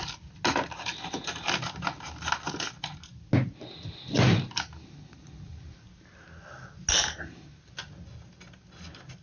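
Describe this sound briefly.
Irregular metallic clicks, taps and knocks as small pot nuts are unscrewed and the front control panel is worked loose from a guitar amplifier's metal chassis.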